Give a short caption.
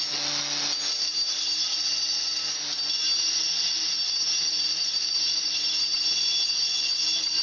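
Pneumatic air chisel hammering on a steel MIG-welded test plate, a steady, loud, high-pitched metallic rattle, as the weld face is cleaned before a break test.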